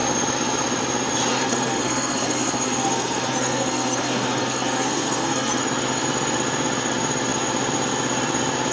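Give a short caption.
Industrial frame mixer's electric drive running with a steady mechanical noise.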